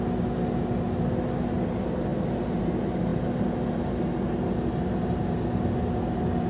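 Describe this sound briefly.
Engine of a vehicle carrying the camera, running steadily at constant speed: an unchanging drone with several fixed tones over rumbling road noise.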